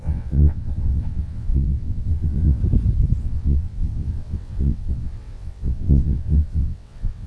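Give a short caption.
Wind buffeting the microphone.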